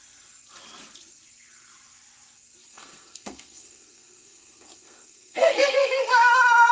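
Water tap running into a sink. About five and a half seconds in, it is cut across by a loud, high, wavering vocal cry from a man.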